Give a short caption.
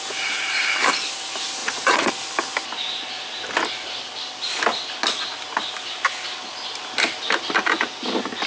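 Irregular clicks, knocks and light clattering as a scooter battery and its metal mounting plate are worked out of the plastic front compartment.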